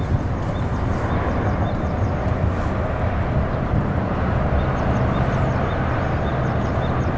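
Outdoor ambience: a steady hiss with faint, short high-pitched bird chirps coming in two runs, one in the first half and one in the second.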